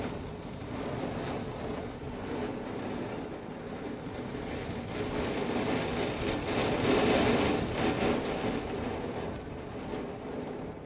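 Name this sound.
rain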